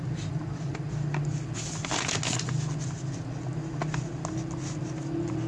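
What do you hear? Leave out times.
Ballpoint pen scratching across a hand-held sheet of paper as it sketches.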